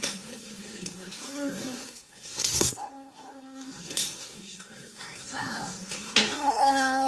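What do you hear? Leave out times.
A small children's umbrella being handled and pushed open, with a few sharp clicks and knocks.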